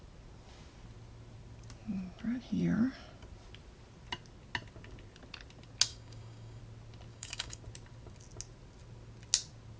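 Scattered light, sharp clicks and taps of a pick-up tool and small adhesive gems against a plastic gem sheet and a cutting mat, about ten in all at irregular intervals. A short hummed murmur of a woman's voice comes about one and a half to two and a half seconds in, over a steady low electrical hum.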